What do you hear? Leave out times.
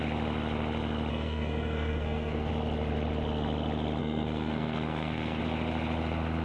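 Caterpillar 3406E inline-six diesel in a Peterbilt truck, exhausting through 6-inch stacks and an Aeroturbine 5050XL muffler, running steadily as the truck drives loaded at about 103,000 lb gross. The engine note holds with small shifts in pitch.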